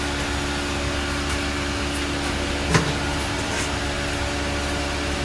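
Steady low mechanical hum of room tone, with one faint knock a little over two and a half seconds in.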